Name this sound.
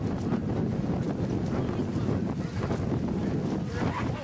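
wind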